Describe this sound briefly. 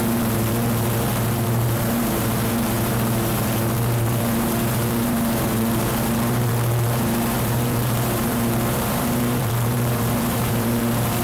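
Husqvarna riding mower's engine running steadily under load while its blades cut foot-long grass, a loud, even drone with brief small dips.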